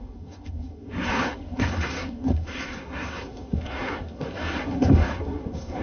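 Wooden spoon stirring thick cookie dough in a glass mixing bowl: repeated soft scraping strokes with a few dull knocks of the spoon against the bowl, the loudest about four and a half seconds in.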